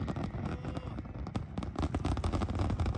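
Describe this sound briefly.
Large fireworks display.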